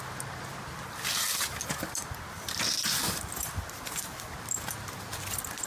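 A dog being taken out of a wheelchair harness: scattered clicks and jingles of buckles and metal fittings, with two louder scuffing, rustling noises about a second and a half and two and a half seconds in.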